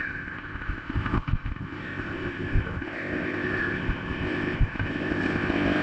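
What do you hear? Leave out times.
Honda dirt bike engine running under a trail ride.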